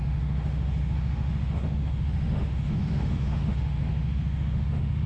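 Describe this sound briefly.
Motorcycle engines running steadily as a group of touring motorcycles rides slowly in procession, a low, even rumble heard from one of the moving bikes.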